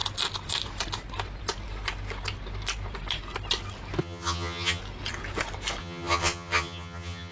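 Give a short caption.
Crunching and chewing of a raw green chilli.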